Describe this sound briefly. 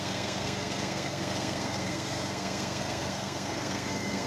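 Wema WM270 single-cylinder petrol engine on a Firman FFC400 concrete cutter running steadily at speed.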